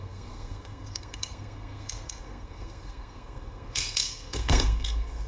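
Small parts of a pressure washer trigger gun being handled and fitted: scattered light clicks and taps of hard plastic and metal, with a louder knock and short rattle about four and a half seconds in.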